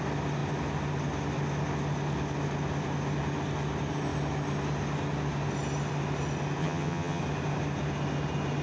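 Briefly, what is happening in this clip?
Subway vacuum train running while standing at the platform: a steady low drone with a strong hum that does not change.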